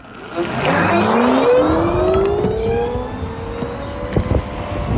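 Zero DSR electric motorcycle accelerating: its motor whine rises steeply in pitch and then levels off as it holds speed. A louder rush of noise comes about a second in.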